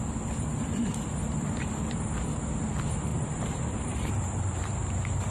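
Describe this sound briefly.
Steady high-pitched drone of insects in the forest, with soft footsteps on a gravel and dirt trail.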